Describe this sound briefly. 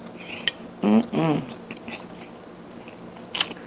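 A person biting into and chewing a mouthful of chicken, with soft wet mouth clicks.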